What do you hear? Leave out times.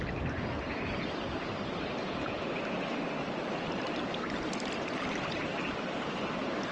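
Steady rushing outdoor ambience with no clear single source.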